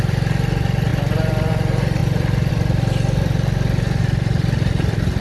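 Motorcycle engine running steadily under way, close to the microphone, a fast even putter with no change in speed.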